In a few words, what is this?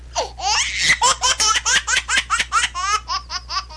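laughter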